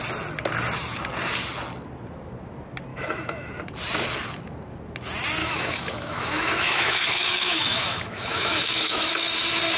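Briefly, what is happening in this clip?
Geared electric drive motor of a toy RC flatbed tow truck whining as it drives, with plastic tyres rolling on gritty asphalt.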